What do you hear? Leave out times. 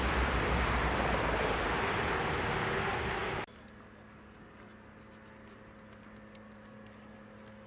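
Class 55 Deltic diesel locomotive, with its twin Napier Deltic two-stroke engines, running loud and steady with a deep rumble.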